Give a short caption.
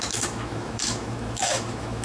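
Close-up mukbang eating sounds: black-bean-sauce noodles (jjajangmyeon) slurped off chopsticks and pickled yellow radish (danmuji) crunched between the teeth. It comes as a run of short wet slurps and crunchy bites.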